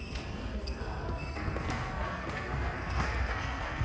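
Badminton rally: sharp clicks of rackets striking the shuttlecock and players' footsteps thudding on the wooden court, echoing in a large sports hall.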